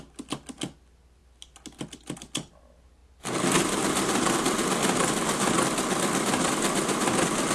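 Friden STW10 electromechanical calculator: two quick runs of key clicks as digits are pressed on its ten-key keyboard, then, about three seconds in, the motor-driven mechanism runs steadily for about five seconds while it multiplies, stopping shortly before the end.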